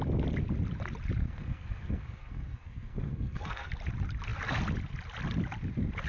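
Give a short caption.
Sea wind buffeting the microphone with waves washing at the shore.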